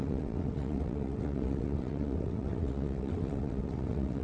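Long metro-station escalator running, a steady low rumble heard from on the moving steps.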